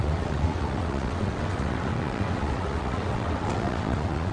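Steady city street noise, mostly a low rumble of traffic.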